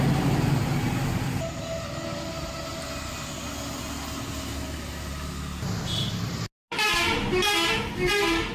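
Traffic noise from a bus passing on the road, loudest at the start and easing off. Near the end, after a brief drop-out, a loud vehicle horn sounds about four wavering notes over two and a half seconds.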